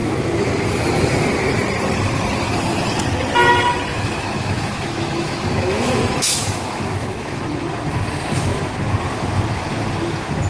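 City transit bus engine running as the bus pulls away through street traffic, with one short vehicle horn toot about three and a half seconds in and a brief sharp hiss a couple of seconds later.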